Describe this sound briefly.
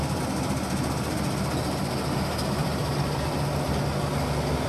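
Farm diesel engines running steadily with a rough clatter: a tractor close by and a Claas Crop Tiger combine harvester cutting and threshing soybeans.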